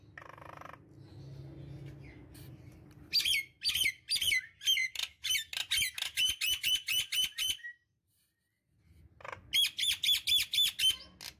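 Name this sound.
myna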